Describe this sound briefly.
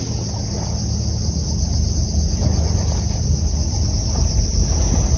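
Steady high-pitched insect chorus, over a low rumble.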